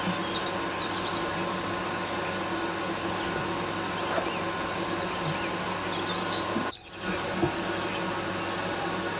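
Small birds chirping faintly over a steady low hum, with a few soft clinks as food is served onto plates.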